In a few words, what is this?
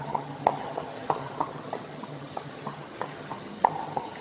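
horse hooves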